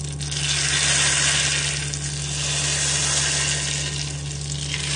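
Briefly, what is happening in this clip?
Rice paper sheets frying in hot oil in a pan: several bursts of sizzling as sheets go into the oil and puff up.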